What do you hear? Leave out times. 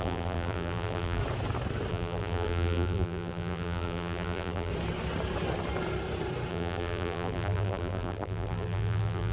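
Off-road vehicle engine running while riding, its low drone shifting up and down in level, with wind buffeting the microphone.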